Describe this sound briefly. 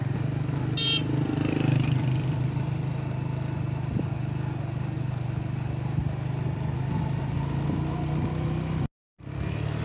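Motorcycle engine running steadily while being ridden, heard from the rider's seat.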